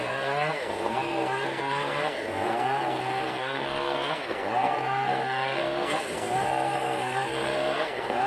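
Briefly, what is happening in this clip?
Homemade engine-driven circular sawmill ripping a short log lengthwise into boards. The engine runs loud and continuous, its pitch dipping and recovering again and again as the blade takes the cut.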